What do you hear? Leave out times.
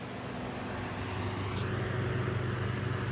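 Air purifier fan running with a steady hum and a rush of air.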